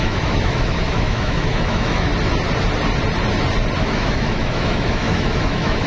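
Steady road and wind noise of a vehicle travelling at highway speed, an even rush heaviest in the low end.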